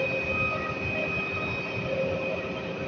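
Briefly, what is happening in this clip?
Truck-mounted concrete boom pump running: steady machine noise with several high, held whines, some fading in and out.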